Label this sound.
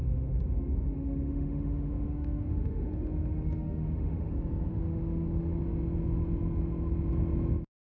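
car engine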